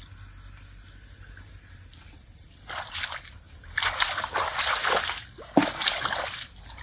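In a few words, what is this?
water splashing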